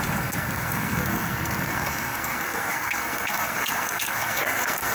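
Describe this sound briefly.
A horse trotting on a sand arena: faint, soft hoofbeats.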